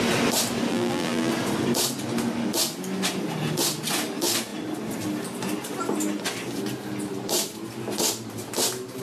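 A series of sharp clicks or taps, unevenly spaced at first and then about every half second or so near the end, over a faint low tonal background.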